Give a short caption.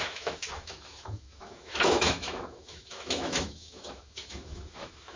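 Irregular handling noises.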